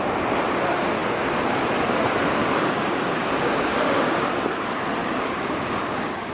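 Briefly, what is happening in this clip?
Shallow stream running fast over rocks and around stepping stones: a steady rush of water.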